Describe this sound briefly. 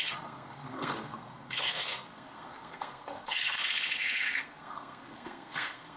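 Eurasian magpies chattering.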